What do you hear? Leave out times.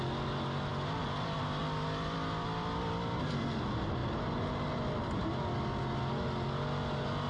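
IMCA Stock Car's V8 engine at racing speed, heard from inside the cockpit.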